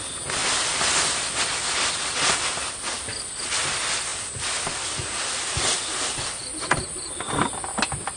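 Steady high-pitched insect drone over swelling, rustling hiss, with a few light clicks and knocks near the end.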